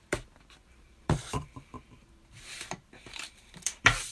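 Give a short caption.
Tarot cards being drawn off a deck and laid down on a desk.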